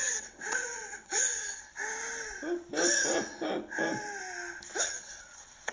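A person's wordless voice played through a phone's small speaker: short cries that slide up and down in pitch, with breathy gasps between them. A sharp click comes near the end.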